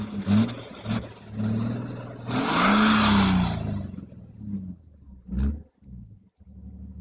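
BMW E39 525d's 2.5-litre straight-six diesel through a straight-piped sport exhaust, free-revved at standstill: several quick blips, then one longer, louder rev about two and a half seconds in, a last short blip, and settling back to idle.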